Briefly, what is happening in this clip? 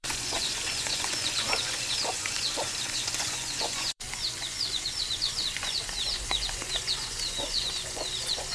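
Chickens clucking, with many short, high falling peeps throughout, over knife work on a whole pumpkin.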